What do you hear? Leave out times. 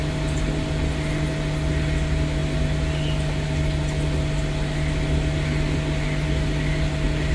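Steady low hum over an even hiss, a constant room background with no distinct event.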